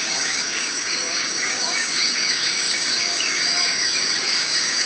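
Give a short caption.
Insects calling steadily: a continuous high-pitched trill typical of crickets.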